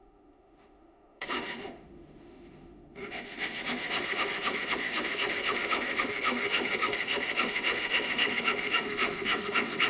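Jeweller's piercing saw cutting through silver sheet held on a wooden bench pin, in quick, even rasping strokes. Near the end this gives way to the steady hiss of a small gas torch flame.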